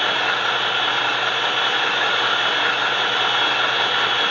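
Hydraulic pump of a scale RC truck running steadily, driving the model Palfinger PK 23002-SH crane as its telescopic boom extends.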